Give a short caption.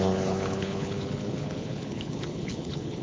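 A motor scooter passes on the wet road: its engine note falls as it goes by.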